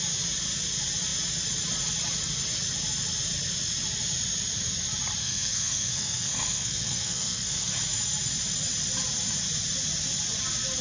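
Steady high-pitched chorus of insects, an unbroken drone, over a low steady rumble.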